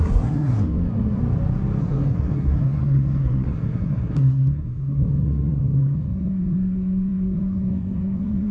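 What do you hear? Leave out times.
Dodge Challenger R/T's 5.7-litre Hemi V8 running under load, heard from inside the cabin with the car set to its louder track mode.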